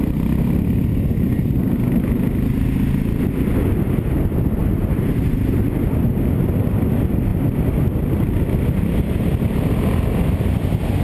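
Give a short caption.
Suzuki DR800's big single-cylinder engine running steadily as the motorcycle cruises along a road, heard from an onboard camera.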